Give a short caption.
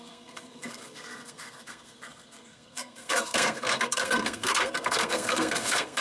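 Steel floor patch panel being worked into place on a 1966 Ford F100's cab floor: sheet metal scraping, rubbing and rattling against sheet metal in irregular spells.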